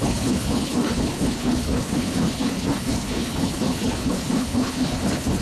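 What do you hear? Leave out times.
Steam locomotive 401 hauling its train at steady speed, with a continuous hiss of steam over the running rumble of the train on the track.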